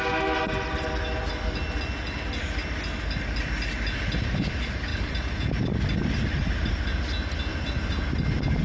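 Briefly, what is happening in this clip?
Union Pacific diesel locomotive's air horn sounding for a grade crossing: a blast just ending as it starts.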